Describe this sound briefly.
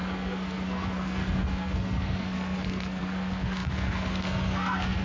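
Small waves washing onto a sandy shore, with wind buffeting the microphone and a steady low hum. Faint voices of people in the distance come through a couple of times.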